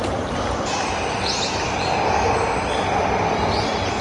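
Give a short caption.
Forest birds and insects calling.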